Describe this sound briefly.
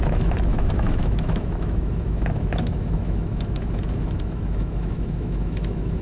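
Inside the cab of a 1988 Ford Econoline-based Tioga motorhome on the move: a steady engine and road rumble with scattered clicks and rattles.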